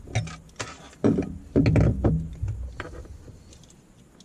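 Handling noise: a plastic LED spotlight and its cables being picked up, knocked and slid about on a wooden tabletop, with several clunks and rubs in the first three seconds that then die away.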